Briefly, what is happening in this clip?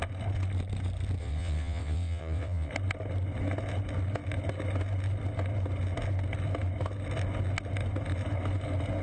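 Steady, loud rumble and wind noise from a rear-facing GoPro Hero 2 on a bicycle's seat post while the bike rides along a concrete path: tyre and road vibration carried up through the frame, mixed with wind on the camera.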